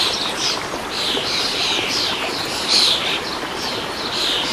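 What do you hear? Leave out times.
Steady rush of flowing stream water.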